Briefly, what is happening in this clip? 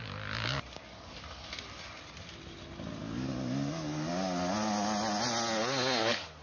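Enduro motorcycle engines revving hard on a forest trail, the note rising and falling with throttle and gear changes as bikes come close and pull away.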